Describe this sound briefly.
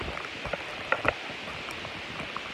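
Plastic mailer bag crinkling and rustling as it is handled and picked at to get it open, with irregular sharp crackles.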